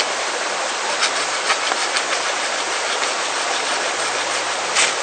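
Steady rushing of a river, with a few light clicks over it and a sharper click about four and a half seconds in.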